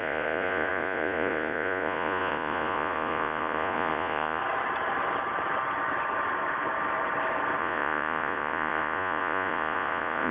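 Steady running noise like an idling engine, with faint steady tones in it.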